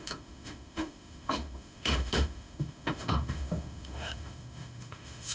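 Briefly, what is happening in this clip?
Small oak boards and tools handled on a wooden workbench: a few sharp knocks.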